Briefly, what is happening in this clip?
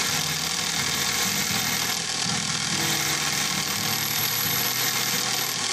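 Milling machine spindle running steadily while a No. 42 twist drill cuts a hole into a small metal blank held in the mill vise.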